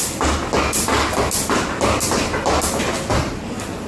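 Jump rope slapping a tiled floor in a quick even rhythm, about three skips a second, with the dull thud of feet in rubber sandals landing, stopping shortly before the end.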